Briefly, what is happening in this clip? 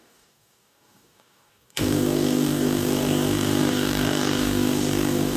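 A few clicks and knocks from handling the power strip and plug.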